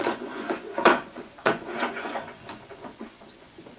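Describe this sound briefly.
Clicks and light metallic clattering from a Babolat VS 2001 racket stringing machine being worked by hand.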